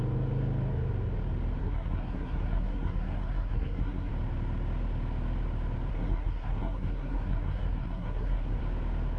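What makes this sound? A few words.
motorcycle engine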